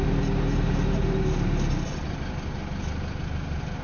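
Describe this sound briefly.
Isuzu KB300's four-cylinder 3.0 turbo-diesel engine and stock exhaust, recorded from beneath the truck while driving.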